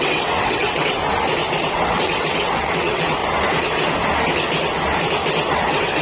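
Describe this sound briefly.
Indian Railways WAP-4 electric locomotive hauling the 12695 Superfast Express through a station at speed.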